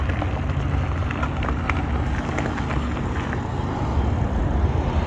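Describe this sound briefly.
Steady rumble of riding along on a Lectric e-bike.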